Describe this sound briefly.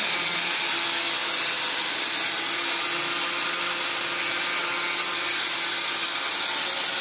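A corded hand-held electric power tool running steadily without a break, its motor noise loud and hissy.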